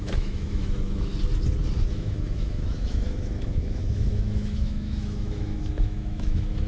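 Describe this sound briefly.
Zero-turn lawn mower engine running steadily, a low even hum.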